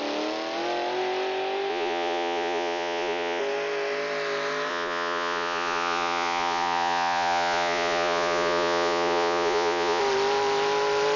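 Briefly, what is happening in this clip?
Modified four-wheel-drive pulling truck's engine at full throttle, dragging a weight-transfer sled. After a quick blip of the throttle.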